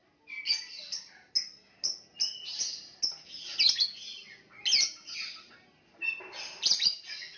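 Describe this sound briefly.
Young lovebird singing: a busy string of high, sharp chirps.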